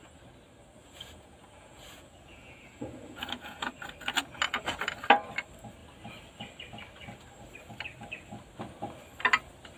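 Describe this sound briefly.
Irregular metal clicks and knocks of a pipe wrench turning a homemade threaded-rod puller that is drawing a broken injector sleeve out of a Cat 3116 diesel cylinder head.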